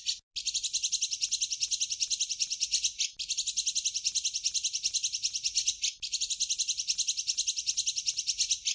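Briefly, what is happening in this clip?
Cucak jenggot bulbul singing in its rapid 'gacor' style.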